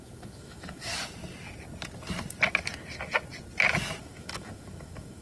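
A paintbrush clicking and tapping against a small plastic paint palette several times, the loudest tap about three and a half seconds in, with soft brush strokes on paper around it.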